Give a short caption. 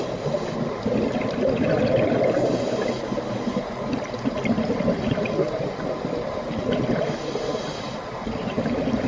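Scuba diver breathing through a regulator underwater: a hiss on each inhale.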